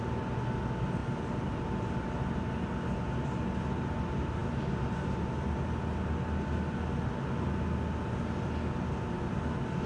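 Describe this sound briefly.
Steady low mechanical hum, unchanging throughout, with a faint constant high whine over it.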